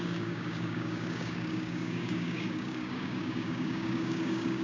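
Quadcopter drone's propellers and motors hovering, a steady multi-tone hum that swells slightly near the end.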